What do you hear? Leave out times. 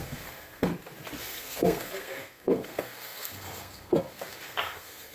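Footsteps climbing a wooden staircase.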